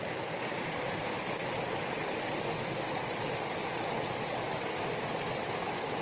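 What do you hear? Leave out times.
Water cascading over stones.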